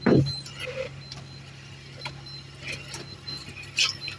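A single sharp knock just after the start, of a wooden stirring stick against a pot of ugali, followed by faint scattered ticks and clicks, with two sharper clicks near the end.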